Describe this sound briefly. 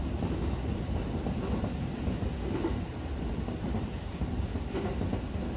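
E231-series electric train running along the track, heard from the driver's cab as a steady rumble of wheels on rail.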